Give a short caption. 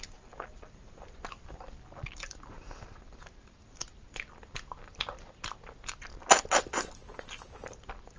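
Close-miked eating of meat curry and rice by hand: steady wet chewing and mouth sounds with many sharp crunches and clicks.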